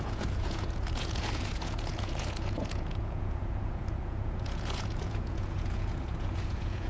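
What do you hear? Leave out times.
Cardboard box and plastic packaging being handled while unboxing a receiver: bags crinkling, the box flaps and insert rustling, and scattered clicks and taps. A faint steady low hum runs underneath.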